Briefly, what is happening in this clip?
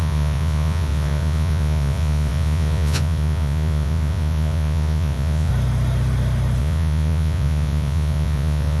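Audi R8 Spyder's V10 accelerating away, its revs rising several times through the gears.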